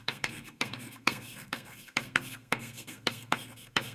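Chalk writing on a chalkboard: a quick, irregular series of sharp taps and short scrapes, about three or four a second, as letters are stroked out.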